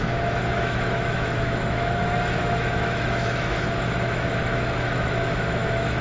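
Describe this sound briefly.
Electric fireplace running with a steady low hum and drone.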